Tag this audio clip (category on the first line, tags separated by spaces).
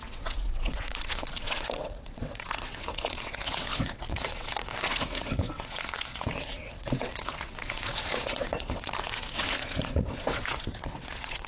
Sound effects > Objects / House appliances
flesh goop goopy gore gross slime sloppy slosh squish water wet